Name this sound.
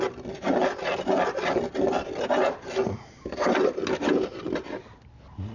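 scraping tool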